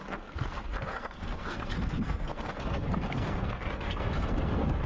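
Wind buffeting the microphone: a loud, steady rumble with some gusting.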